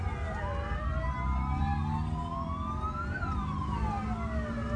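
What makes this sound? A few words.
siren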